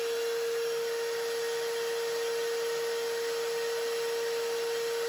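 Canister vacuum cleaner running steadily: rushing air under a strong, steady whine. It cuts off abruptly at the end.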